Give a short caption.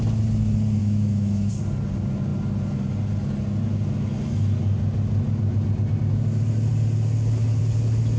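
Mitsubishi Fuso truck's diesel engine running steadily with road noise, heard from inside the cab while driving.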